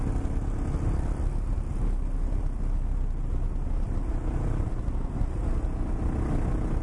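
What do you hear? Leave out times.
Kawasaki KLR 650's single-cylinder engine running steadily under way, heard from the rider's position, mixed with road and wind noise.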